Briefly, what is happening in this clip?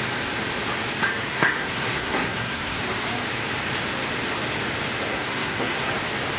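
A steady, even hiss.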